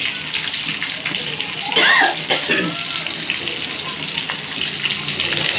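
Masala-coated neiparai fish pieces sizzling and crackling as they shallow-fry in oil on a dosa tawa. A brief louder sound breaks in about one and a half seconds in.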